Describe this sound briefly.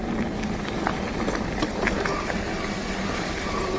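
Mountain bike riding over a dirt forest trail, tyre rumble with scattered clicks and rattles.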